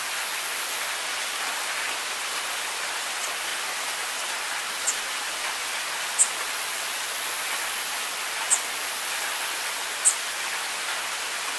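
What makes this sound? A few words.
rain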